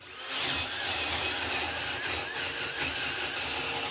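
Cordless drill spinning a wire wheel brush against a small steel brake self-adjuster bolt held in a vise, scouring rust and crust off it. The drill spins up a moment in, runs steadily with its pitch wavering under load, and stops abruptly near the end.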